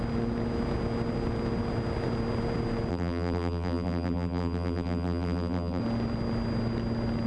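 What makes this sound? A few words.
RC airplane motor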